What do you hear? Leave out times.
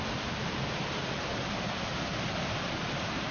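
Small waterfall splashing down over boulders into a shallow pool.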